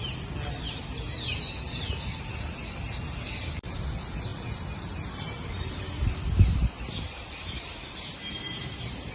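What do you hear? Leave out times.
Many small birds chirping and twittering over a steady low rumble of outdoor background noise.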